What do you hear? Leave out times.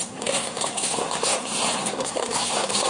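A cardboard box and small kit parts being handled close up: continuous rustling and scraping with many light clicks and knocks as the pieces are fitted into the box.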